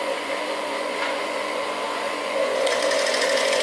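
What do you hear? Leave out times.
Industrial sewing machine stitching elastic onto cotton fabric.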